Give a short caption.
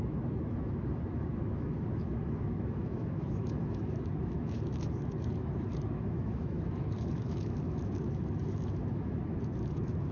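Steady cabin noise of an Airbus A350-1000 airliner in flight: an even, deep rush of air and engines.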